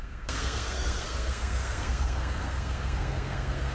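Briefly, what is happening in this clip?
City road traffic: cars driving past with engine rumble and tyre noise.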